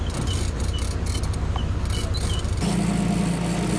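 Engine running with a steady low rumble; about two and a half seconds in its note changes to a steadier, slightly higher hum.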